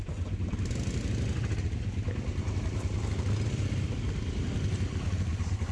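ATV engine running steadily as the quad bike rides along.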